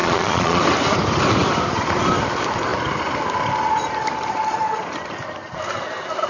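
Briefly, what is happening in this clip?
Electric dirt bike riding across wet grass, its motor whining steadily over tyre and wind noise on the microphone.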